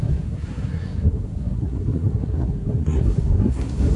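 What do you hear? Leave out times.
Wind buffeting the microphone.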